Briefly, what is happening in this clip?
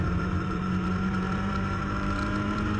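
Rally car engine heard from inside the cabin, driven hard on a special stage.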